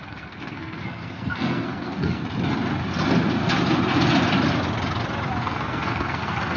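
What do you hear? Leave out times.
Roadside traffic: truck and other vehicle engines running and passing.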